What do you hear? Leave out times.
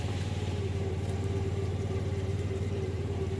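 Engine of a small off-road farm vehicle running steadily while riding, its pitch wavering only slightly with no sharp revving.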